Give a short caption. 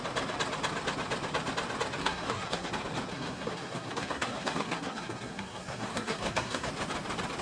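Several steam traction engines working together, their exhaust beats overlapping into a dense, rapid chuffing with steam hiss, as they pull under heavy load.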